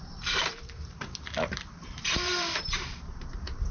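Cordless drill/driver running in two short bursts, about half a second in and again midway, as its bit works at a seized brake-drum retaining screw on a bus front wheel hub.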